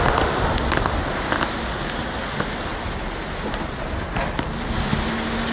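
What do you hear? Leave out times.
Camera phone handled in the hand.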